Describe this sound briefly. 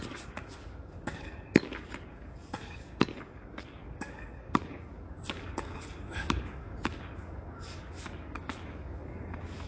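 A ball being hit against a wall over and over.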